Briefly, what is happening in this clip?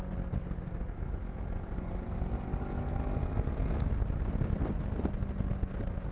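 Kawasaki Ninja 650R's parallel-twin engine running while the bike is ridden, with heavy wind rush on the onboard microphone. The engine note holds fairly steady, with small rises and falls in pitch as the throttle changes.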